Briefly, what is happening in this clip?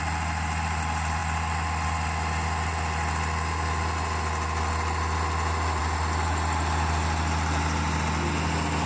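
Diesel engine of a single-drum road roller running steadily as it rolls over a gravel road base: a loud, even low hum.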